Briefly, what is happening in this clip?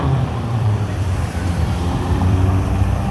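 Fire engine siren in a fast yelp.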